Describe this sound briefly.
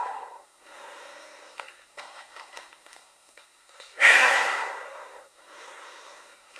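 A woman breathing hard with exertion through deadlift repetitions.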